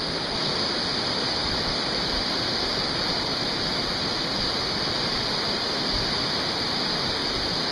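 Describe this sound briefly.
Whitewater rapids on a river rushing and churning steadily, heard close up at water level.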